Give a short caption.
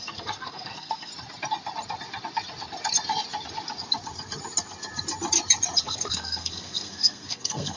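Komatsu D155A crawler bulldozer working loose soil.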